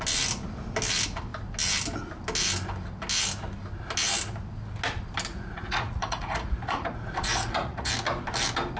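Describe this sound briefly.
Ratchet wrench clicking as a bolt on a snowblower's handle is tightened.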